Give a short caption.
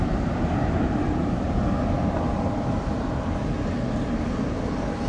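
Twin-engine jet airliner taking off, its jet engines at takeoff thrust.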